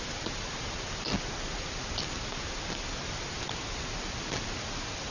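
Close-miked chewing sounds of a person eating petai beans and fried food with her hands: scattered crisp clicks and small crunches, the loudest about a second in and again near the end, over a steady hiss.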